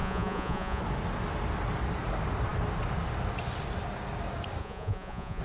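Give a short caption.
Steady road-traffic noise, a continuous rumble with a few faint ticks scattered through it.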